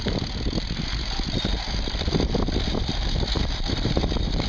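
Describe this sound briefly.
Mountain bike riding over a grassy forest track, heard through a seatpost mount: the tyres rumble and the bike rattles and knocks.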